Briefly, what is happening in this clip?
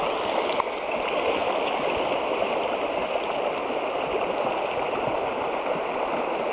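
Virgin River water rushing over rocks in a steady stream. It opens muffled.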